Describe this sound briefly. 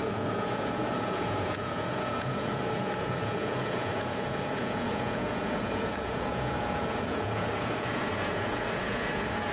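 AMADA HFA 330 automatic band saw running with a steady machine hum as its saw head feeds down.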